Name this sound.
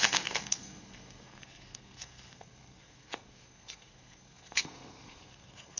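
booster pack wrapper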